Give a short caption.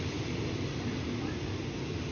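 Diesel-hauled passenger train pulling slowly into the station.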